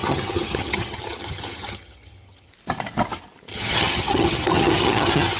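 Plastic bubble wrap rustling and crinkling as hands pull it open, in two stretches with a short pause and a few crackles between them.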